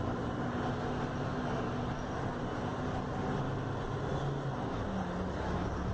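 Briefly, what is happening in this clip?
Mercedes-Benz OF-1519 city bus heard from inside the cabin: its front-mounted diesel engine running under way with road and traffic noise, the engine note shifting as the bus moves through traffic.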